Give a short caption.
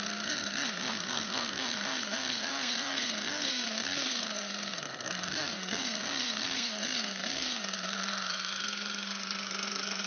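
Nitro glow engine of a Kyosho Inferno Neo ST 3.0 RC truggy idling with the glow plug igniter still on.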